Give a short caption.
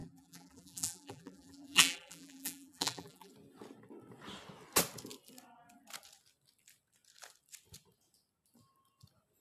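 Product packaging torn open by hand, with sharp rips and crinkling.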